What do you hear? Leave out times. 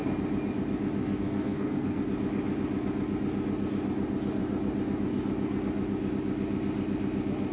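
Meitetsu 6500 series electric train standing at the platform, giving a steady low hum with a fast, even pulsing.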